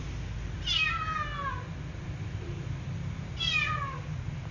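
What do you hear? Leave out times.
Cat meowing repeatedly, about a dozen short meows that each fall in pitch.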